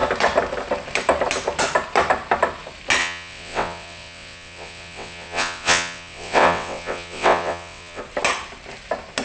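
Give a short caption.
Slotted steel spoon stirring and scraping a spiced potato-and-pea filling around a steel kadhai: irregular metal clinks and scrapes, some in quick runs, over a steady low sizzle as the filling is sautéed.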